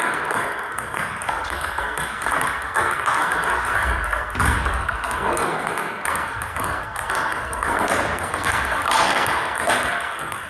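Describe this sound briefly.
Table tennis multiball drill: a fast, continuous stream of ping-pong balls clicking off rubber paddles and bouncing on the table, with a few louder hits now and then.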